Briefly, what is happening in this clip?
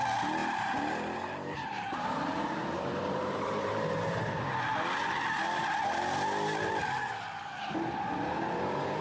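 Lexus LS400 sliding in smoky donuts: its rear tires squeal steadily while the 1UZ-FE V8 revs up and down.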